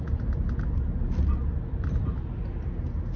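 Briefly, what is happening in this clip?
A Rolls-Royce Silver Spirit on the move: a steady low rumble of engine and road noise.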